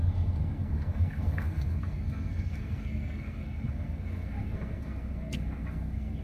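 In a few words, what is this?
car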